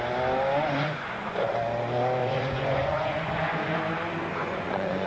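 Group C sports-prototype race car engines running on the circuit, one car passing through the corner close by, its engine note rising about half a second in, breaking off, then picking up again.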